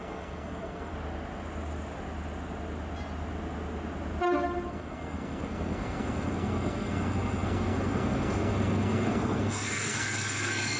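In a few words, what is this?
diesel train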